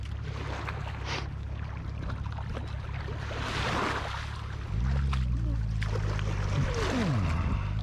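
A motorboat engine hums steadily on the lake and grows louder about four and a half seconds in. Water splashes twice, about three and a half and six and a half seconds in, as a hooked bass is pulled through the shallows at the ramp's edge.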